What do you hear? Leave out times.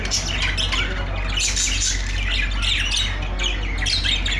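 A flock of caged budgerigars chattering, a continuous jumble of overlapping chirps and squawks.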